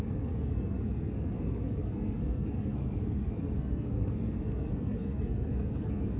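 Steady, loud, low rumble of an airplane cabin in flight: engine and airflow noise heard from inside the cabin.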